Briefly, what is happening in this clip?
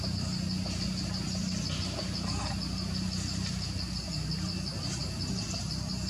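Insects trilling in the forest canopy: a steady, high, rapidly pulsing buzz that does not let up, over a low steady rumble.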